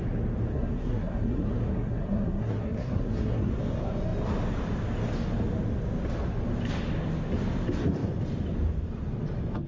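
Steady loud rumble of an ice hockey game in play, with several sharp knocks scattered through it; the rumble cuts off suddenly near the end.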